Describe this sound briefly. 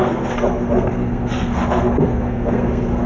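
Plastic handling noise from a speaker cabinet as the amplifier panel is worked loose and pulled out.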